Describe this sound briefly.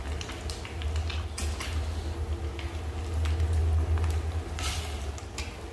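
Small mackerel (ikan kembung) frying in a pan of hot oil, with irregular crackling and popping over a steady low rumble.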